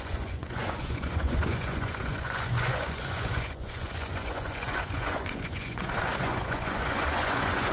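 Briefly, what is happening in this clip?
Skis sliding and scraping over packed snow on a groomed run, a continuous hiss that swells and fades with each turn, mixed with wind rushing over the moving camera's microphone.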